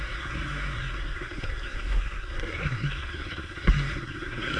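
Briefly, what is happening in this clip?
Honda CRF250X dirt bike's single-cylinder four-stroke engine running at low revs, the throttle opened and closed in small blips while the bike crawls over rocks and ruts. Clattering knocks from the bike come throughout.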